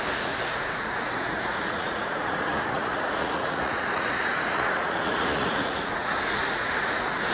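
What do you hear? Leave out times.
Wind rushing over a model airplane's onboard camera in flight, mixed with the aircraft's motor.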